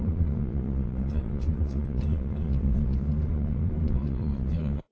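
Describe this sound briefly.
Steady low rumble of a car driving at highway speed on a snowy, slushy road, heard from inside the cabin. It is the mix of tyre and road noise with the engine, broken only by occasional faint ticks.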